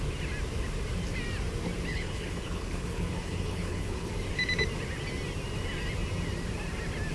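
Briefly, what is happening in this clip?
A flock of birds calling: many short, overlapping chirping calls.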